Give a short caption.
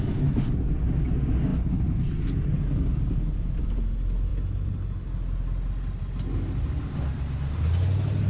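Ford F-350 pickup's engine running under the plow, heard from inside the cab.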